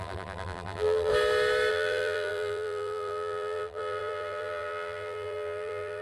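Ridable-scale live steam locomotive running past with a rhythmic beat, then about half a second in its chime whistle sounds one long blast of several notes at once. The blast breaks briefly near the middle and again near the end.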